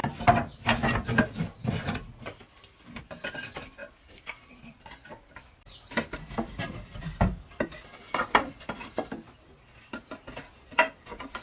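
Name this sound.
wood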